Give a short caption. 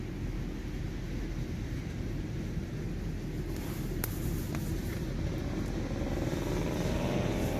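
A steady low rumble.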